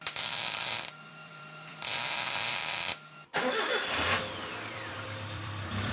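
Two loud bursts of hissing noise, then the 1976 Chevy LUV's four-cylinder engine starts about three and a half seconds in and is revved in short blips, running through the replacement muffler that has just been fitted.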